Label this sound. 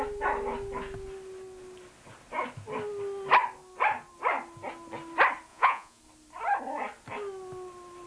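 dog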